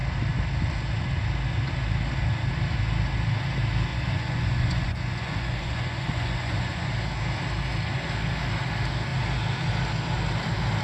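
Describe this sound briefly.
John Deere 5075 tractor's diesel engine running steadily under load as it pulls a rotavator through dry soil.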